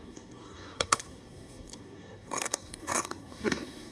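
A bite into a hard white chalk block: two sharp snaps about a second in, followed by loud crunchy chewing from about two and a half seconds in.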